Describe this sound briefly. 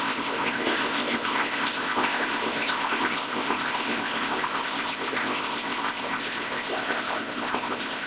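A steady stream of water pouring and splashing into a large stainless-steel basin of water.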